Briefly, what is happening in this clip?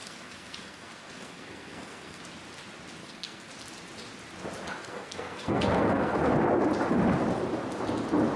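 Steady heavy rain with two long peals of thunder.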